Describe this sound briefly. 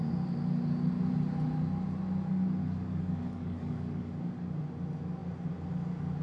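Gumpert Apollo S's 4.2-litre twin-turbo V8 running steadily at low revs inside a road tunnel.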